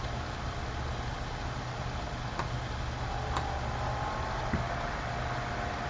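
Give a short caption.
Steady low hum with hiss.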